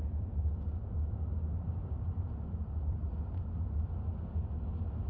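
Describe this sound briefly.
Steady low rumble of a car driving, with engine and road noise heard from inside the cabin.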